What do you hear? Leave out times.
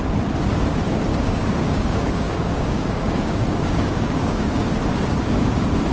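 Steady, even hiss of background noise, with no distinct strokes or tones standing out.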